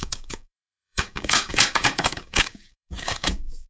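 Oracle cards being shuffled and handled, a run of sharp clicks and snaps in three short spells, as a card is drawn and laid on the table.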